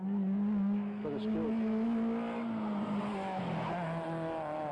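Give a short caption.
Rally car engines revving hard as cars pass one after another on a tarmac stage, the pitch climbing and dropping again and again with gear changes and lifts off the throttle.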